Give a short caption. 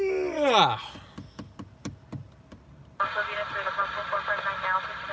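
Police and fire scanner radio: about six bursts of radio chatter, each cutting in and out abruptly.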